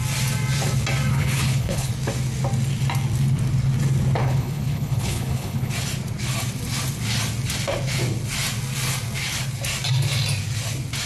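Wooden spatula stirring and scraping grated radish around a non-stick frying pan, with a light sizzle as the radish fries in ghee to cook off its water. A louder knock comes about ten seconds in.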